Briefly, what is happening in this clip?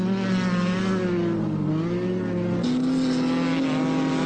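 Several racing car engines running hard at high revs as cars slide past on the ice track, the pitch rising and falling as they accelerate and back off.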